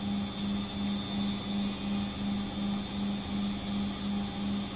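A steady low electrical hum that swells and fades evenly about three times a second.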